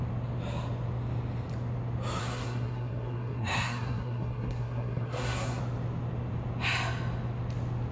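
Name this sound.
breathing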